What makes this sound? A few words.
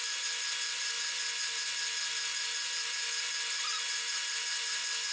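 metal lathe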